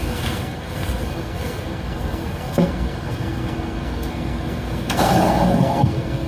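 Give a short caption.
Metal baking tray and wire rack clinking and clattering as they are handled and slid into a countertop toaster oven.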